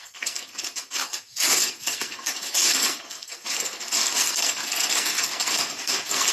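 Wrapping paper being torn and crumpled as a present is unwrapped: irregular crackling and rustling, with louder rips about one and a half and two and a half seconds in, then a longer stretch of rustling.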